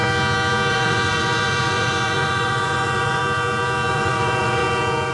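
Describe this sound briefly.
Train whistle sounding as a steady chord in two long blasts.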